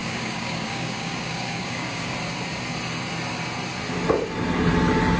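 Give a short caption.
Water-cooled stone-cutting saw running steadily with a low hum.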